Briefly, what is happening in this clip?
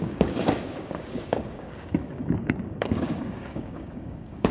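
Distant fireworks going off.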